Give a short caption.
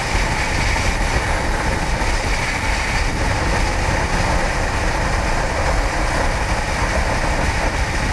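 Kawasaki ZX-10R inline-four sport bike engine running at riding speed under a steady, loud rush of wind noise on the microphone.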